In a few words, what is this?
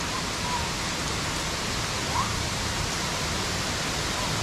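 stream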